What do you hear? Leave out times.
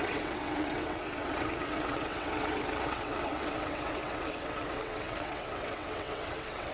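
Powertrac 439 Plus tractor's three-cylinder diesel engine running steadily while pulling a tined implement, growing gradually fainter as the tractor moves away.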